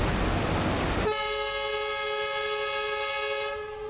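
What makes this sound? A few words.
locomotive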